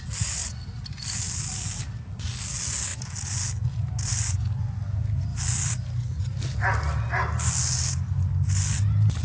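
Aerosol spray paint can hissing in about eight short bursts of uneven length, with brief pauses between, as paint strokes are sprayed onto a wall. A steady low rumble runs underneath.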